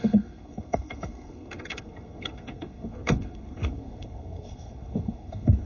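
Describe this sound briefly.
Hard plastic clicks and taps as bulbs are pushed into the sockets of a 2003 Mercury Grand Marquis overhead dome light console.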